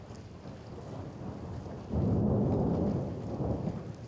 Soundscapes > Nature
Rainy night in southern CDMX. 07/16/25 Recorded with Sound Devices 633 and Audiotechnica AT875R (AB Stereo Bar).